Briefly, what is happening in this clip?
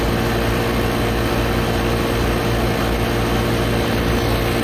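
Inficon refrigerant recovery machine running steadily, its compressor pumping refrigerant out of the leaking circuit into a recovery cylinder, with an even hum.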